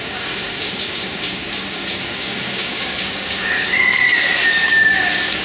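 Honeybees humming faintly around an opened hive, with soft ticks about three times a second. About three and a half seconds in comes a single high, drawn-out call, falling slightly in pitch and lasting about a second and a half.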